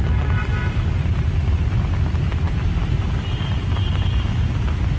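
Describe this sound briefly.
Steady low rumble of city street traffic, mostly motorbikes and cars on wet roads, with several short horn toots scattered through it.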